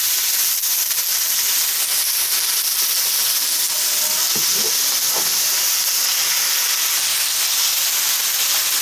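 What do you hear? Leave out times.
Chopped pork belly, kimchi and rice sizzling steadily on a hot tabletop grill plate as they are stir-fried into fried rice, with now and then a tap or scrape of the utensils on the plate.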